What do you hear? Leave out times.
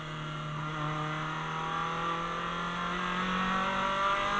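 Citroen Saxo VTS's 1.6-litre 16-valve four-cylinder engine under hard track driving, heard from inside the cabin. The engine note climbs and falls continuously as it pulls through the revs and drops back.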